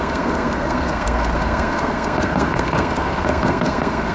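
A paint sponge dabbing pearl acrylic onto a foil-covered wooden board, giving light, irregular taps, over a low steady hum.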